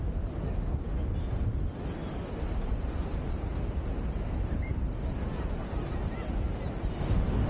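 Ocean surf breaking and washing up the beach, mixed with heavy wind buffeting the microphone as a low rumble; the noise swells louder near the end.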